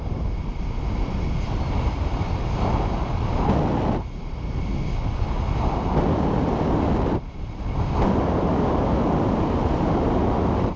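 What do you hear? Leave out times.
Wind rushing over the microphone of a paramotor in an engine-out glide. It swells and drops.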